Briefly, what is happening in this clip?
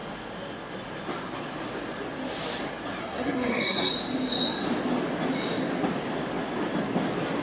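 Freight train hauled by a Class 66 diesel locomotive passing through.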